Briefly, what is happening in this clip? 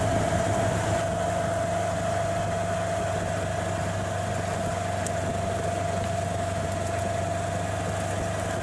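A side-by-side utility vehicle's engine running steadily, close by.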